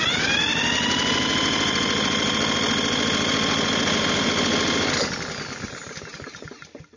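Power drill spinning a Honda GCV mower engine over through a socket on its flywheel nut: the drill's whine rises quickly in pitch, holds steady for about five seconds with the engine's even chuffing underneath, then winds down. The engine turns over but does not catch.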